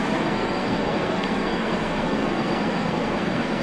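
Steady background hiss with a faint high, steady tone.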